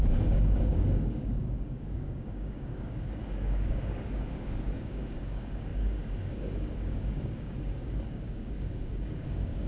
Cala de la Higuera, Níjar, Almería, Spain - the ocean from inside the house
Binaural (use headphones!) recording of the turbulent ocean by night.
14 November 2016, ~21:00